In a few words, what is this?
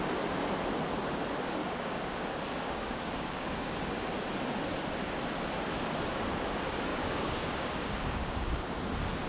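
ocean waves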